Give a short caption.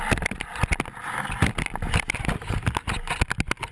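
Traxxas Slash 4x4 electric RC truck heard from its own onboard camera: the motor and drivetrain whine rising and falling with the throttle as the tyres run on dirt, with frequent knocks from bumps.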